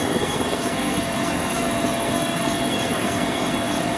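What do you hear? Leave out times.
Military helicopter in flight, its engines and rotors running steadily, heard from inside the cabin with the side door open. A faint, fast, high-pitched ticking runs through the steady noise.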